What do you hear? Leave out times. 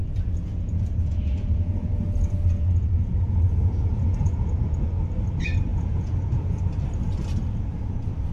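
Tyne and Wear Metrocar running along the line, heard from inside the car: a steady low rumble of motors and wheels on rail, with a few sharp clicks.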